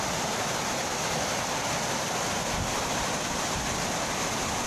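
River water rushing over a low concrete weir and churning into white water, a steady hiss.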